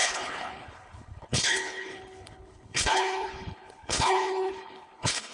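Five pistol shots, one every second or so. After most of them a struck steel target rings with a clear metallic tone that fades away. The last shot's ring is short.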